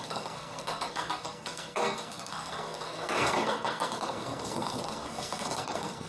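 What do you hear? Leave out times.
Small hard ball clicking and bouncing across a tiled floor as kittens bat it about.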